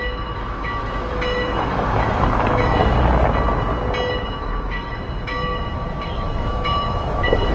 Krakowskie Przedmieście, Warsaw, Poland - Evening traffic an church bells ringing
Sound Devices MixPre6, AT BP 4025 stereo mic and a pair od DPA 4060.